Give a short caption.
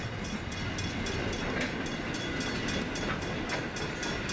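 Container freight train rolling past at speed: rumbling wheel-on-rail noise with faint regular clicks from the rail joints and several steady high ringing tones.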